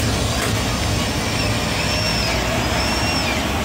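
Low, steady background rumble with two light clicks near the start.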